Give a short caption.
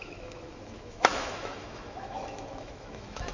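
Badminton rally: racket strings striking the shuttlecock.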